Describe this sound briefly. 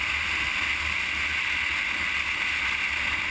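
Steady wind and road noise from a camera riding along an asphalt highway: an unbroken rushing hiss with a low rumble beneath.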